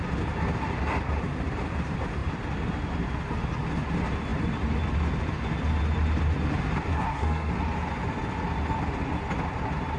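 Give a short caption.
JR West 207 series electric train running at speed, heard from inside the driver's cab: a steady rumble of wheels on rail, with faint tones drifting in and out above it.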